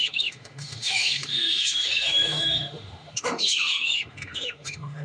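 Budgerigars chattering and squawking in quick bursts of high calls, with a longer warbling stretch between about a half and two and a half seconds in.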